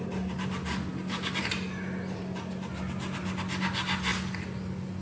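Kitchen knife slicing through a raw potato on a wooden chopping board: faint short scraping strokes in two spells.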